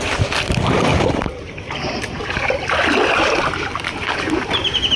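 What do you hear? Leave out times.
Muddy pond water splashing and sloshing in irregular bursts as people wade and grope with their hands under the water for fish.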